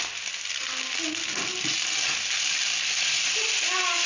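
Fried rice with vegetables sizzling in a hot frying pan, stirred and scraped with a wooden spatula; the sizzle grows louder about two seconds in.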